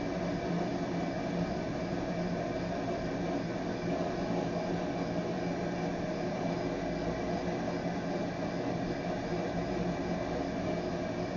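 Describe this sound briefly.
A steady machine hum made of several steady tones.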